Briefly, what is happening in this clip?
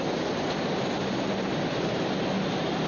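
Steady rushing background noise with a faint low hum underneath, unchanging throughout, like a fan or motor running near the microphone.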